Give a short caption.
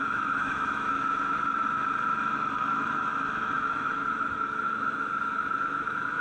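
Wright Stander stand-on mower running steadily while mowing grass, its engine drone under a steady high whine.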